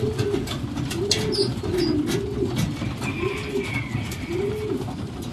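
Racing pigeons in a loft cooing, a run of repeated rising-and-falling coos, with scattered sharp clicks of beaks pecking grain at the feed troughs.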